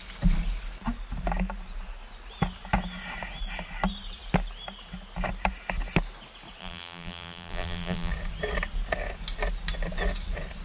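Water splashing and sloshing around a sit-on-top fishing kayak, from wading in shallow creek water and from paddle strokes. Irregular sharp knocks and splashes sit over a heavy, uneven low rumble.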